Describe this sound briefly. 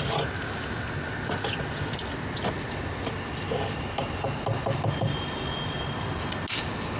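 Handling noise.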